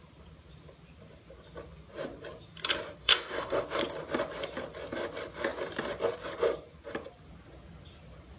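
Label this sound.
hand saw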